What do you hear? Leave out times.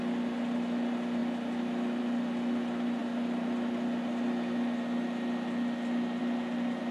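Cincinnati Milacron 220-8 centerless grinder running with its wheels turning.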